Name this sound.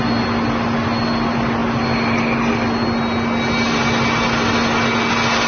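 nutrunner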